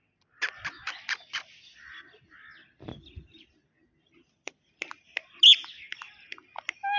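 Rose-ringed (Indian ringneck) parakeet making short chirps and clicks, with one loud, sharp high call about five and a half seconds in and a quick run of chirps near the end.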